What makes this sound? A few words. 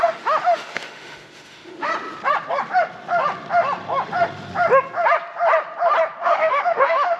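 dog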